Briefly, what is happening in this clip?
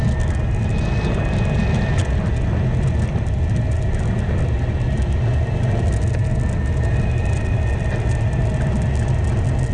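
Wind rushing over a handlebar-mounted action camera's microphone as a road bike moves at speed: a loud, steady low rumble with no let-up.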